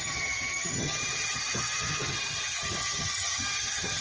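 Electric deep-drop fishing reel's motor whining steadily as it winches in line under heavy load from a hooked fish, its pitch wavering only slightly.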